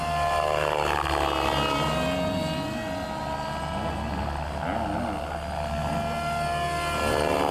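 Blade 700X electric RC helicopter in aerobatic flight, its motor and drivetrain whining under the spinning main rotor. The pitch sweeps up and down as it swoops past, about half a second in and again near the end.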